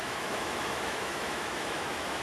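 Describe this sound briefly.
Hail falling hard in a hailstorm: a dense, steady rush of noise with no single hits standing out.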